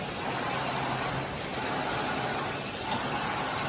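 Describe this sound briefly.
Steady machinery noise from a fiber cement board UV coating line's conveyors.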